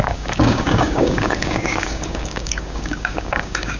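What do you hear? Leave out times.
A person eating close to the microphone: chewing and biting food dipped in milk, with wet mouth smacks and sharp clicks coming in uneven bursts.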